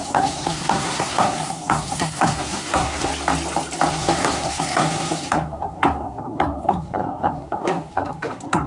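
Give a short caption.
Wooden pestle churning and grinding a wet, milky herbal mixture in a large ceramic mortar.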